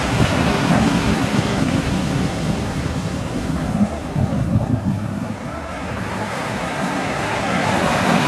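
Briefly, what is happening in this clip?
Sea waves breaking and washing up over a shingle beach of small pebbles.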